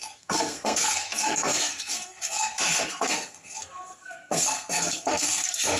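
Wooden spatula scraping and stirring whole spices and coriander powder as they dry-roast in a non-stick kadai. The scrapes of wood against the pan come in quick repeated strokes, starting about half a second in, with a short lull about halfway through.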